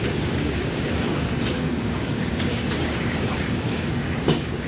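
Commercial wok range and extractor hood running, a loud steady rumble, with a few sharp metal clanks of utensils on the wok, the loudest about four and a half seconds in.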